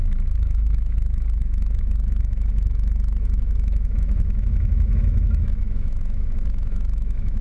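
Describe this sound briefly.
Motorcycle engines running as the bikes roll along at low speed, heard from a camera mounted on one of them: a steady low rumble.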